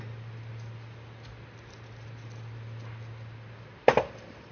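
A steady low hum, then about four seconds in a sharp double thud as a person drops down from a vehicle's rear tyre onto dirt ground.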